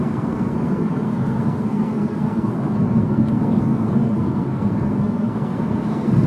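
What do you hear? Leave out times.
Inside the cabin of an E46 BMW 318Ci on the move: the steady drone of its four-cylinder petrol engine mixed with tyre and road noise.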